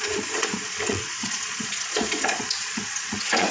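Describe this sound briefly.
Battered cauliflower pakoras frying in hot oil in a karahi, the oil sizzling while a metal spoon lifts them out with sharp clinks and scrapes against the pan. The sizzle grows fainter as the pan empties.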